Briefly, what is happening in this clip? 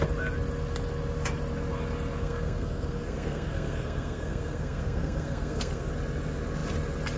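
Kubota skid steer's diesel engine running steadily while holding a stuck tractor's tire up out of the mud, with a few scattered knocks.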